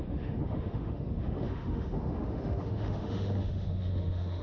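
Aerobatic display plane's engine droning overhead, with a steady low hum that grows stronger about three seconds in.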